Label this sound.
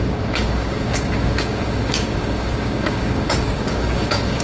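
chewing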